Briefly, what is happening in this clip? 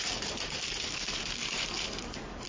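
Small plastic bags of diamond-painting drills and clear plastic wrapping crinkling and rustling as they are handled, an irregular run of crackles throughout.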